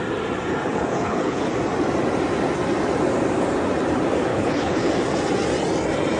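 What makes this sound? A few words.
steam vent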